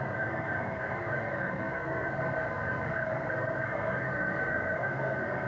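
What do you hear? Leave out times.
Model diesel locomotive's sound system playing a steady engine drone with several high, held tones through a small speaker, with no rise or fall.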